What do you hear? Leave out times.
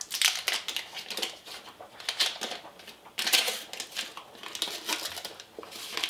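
A measuring spoon and ingredients scraping and clinking in a glass mixing bowl, in a string of short, irregular sounds.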